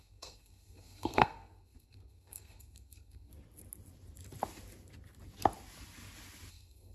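Fresh grass being torn and chewed: crisp snaps of blades plucked from a pot, the loudest about a second in and two smaller ones later. Faint crunching of a guinea pig chewing the grass comes in between.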